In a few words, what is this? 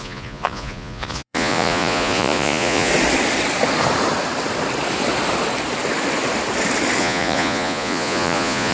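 lake waves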